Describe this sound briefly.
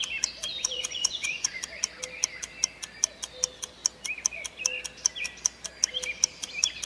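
Quiz countdown clock ticking with quick, even ticks over a background of birds chirping.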